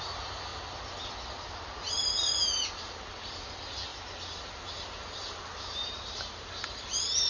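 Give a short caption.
Cicadas singing.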